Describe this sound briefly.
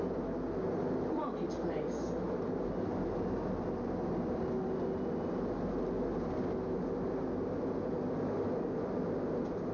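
Inside an Optare Solo single-deck bus on the move: its diesel engine and drivetrain run steadily, with a slowly shifting pitch under road rumble and a few brief clicks and rattles.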